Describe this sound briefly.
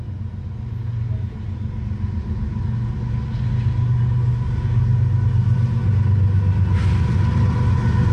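Diesel locomotives of a CSX freight train approaching on the main line.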